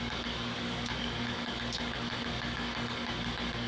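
Small tactile push-button on a PWM signal generator module clicking repeatedly, about four quick presses a second, stepping the duty cycle down. A steady low hum runs underneath.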